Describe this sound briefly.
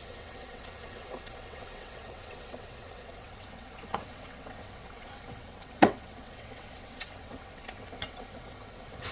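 Breaded chicken doughnuts deep-frying in the basket of an electric deep fryer: a steady sizzle of bubbling oil with scattered sharp pops.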